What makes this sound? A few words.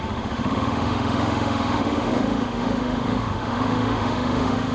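motorcycle engine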